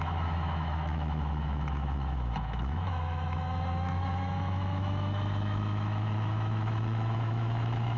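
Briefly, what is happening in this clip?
Suzuki Bandit 1200 inline-four engine running under way on a ridden motorcycle.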